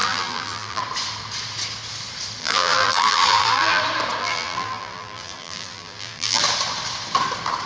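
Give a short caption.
Frontenis rally: sharp cracks of the ball off the rackets and the concrete frontón wall, echoing under the court roof.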